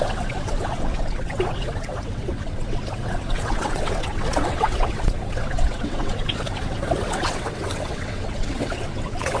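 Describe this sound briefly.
Small lake waves lapping and sloshing against a wooden dock in an irregular run of soft slaps, with a few louder splashes now and then.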